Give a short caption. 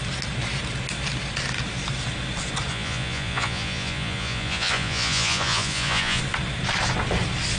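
Desk handling noise from a pen and paper: scattered clicks and taps with some paper rustling, over a steady low hum.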